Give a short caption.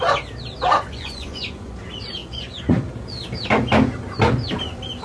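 Baby chicks peeping over and over in short, high, falling notes.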